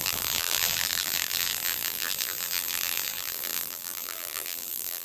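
A cloth rubbing and wiping over the engine bay, irregular scuffs over a steady hiss.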